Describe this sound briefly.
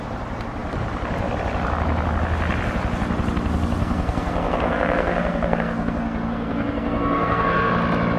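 A fire vehicle's siren wailing as a pickup drives past.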